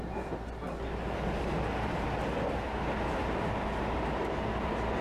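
Electric commuter train running at speed, heard from inside the passenger car: a steady rumble of wheels and running gear on the track, getting a little louder about one and a half seconds in, while crossing a steel truss bridge.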